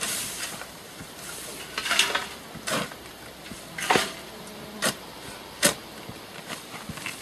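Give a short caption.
A shovel chopping into grass and soil at a ditch edge.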